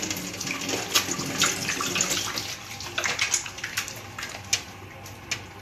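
Kitchen tap turned on and running in a thin stream into a stainless steel sink, with wet splashing as hands rub and lather a bar of soap under it. The water starts suddenly and is busiest over the first few seconds.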